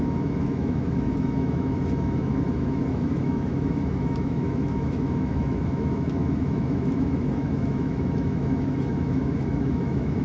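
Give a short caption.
Pilatus PC-12's single Pratt & Whitney PT6A turboprop engine running steadily, heard from inside the cabin: a loud, even drone with a thin steady whine above it.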